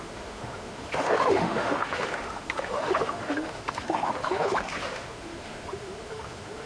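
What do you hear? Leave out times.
Kayak paddle strokes: the blades dipping and splashing in calm water, in three bouts of strokes with quieter stretches between.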